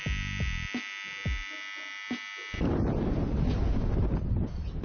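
Electric hair clipper buzzing steadily with a high whine, cut off abruptly about three seconds in. Wind then blasts across the microphone on a slingshot ride, a rushing, rumbling noise.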